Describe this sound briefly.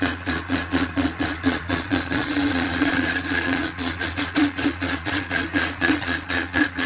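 Wood lathe motor humming steadily while a flat chisel cuts a spinning wooden spindle.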